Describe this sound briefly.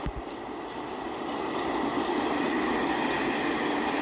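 A New York City Subway 5 train approaches and runs past on the express track without stopping, its wheels rumbling and clattering on the rails with a faint steady high whine.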